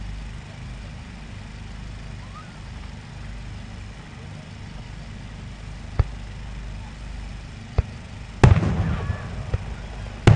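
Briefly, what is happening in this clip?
Fireworks shells bursting: two faint pops.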